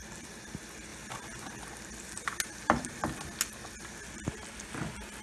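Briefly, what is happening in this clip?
Floured raccoon pieces sizzling in hot oil in a frying pan, with metal tongs clicking against the pan as the pieces are turned.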